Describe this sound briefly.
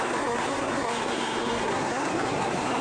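Diesel farm tractors driving past one after another in a slow procession, their engines running steadily and overlapping.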